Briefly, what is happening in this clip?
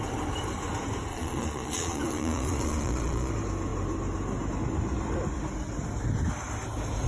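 Fire engine's diesel engine running as the truck pulls slowly past at close range.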